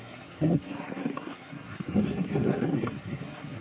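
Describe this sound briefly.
Wind buffeting the microphone on a small open fishing boat, in uneven gusts, with indistinct voices.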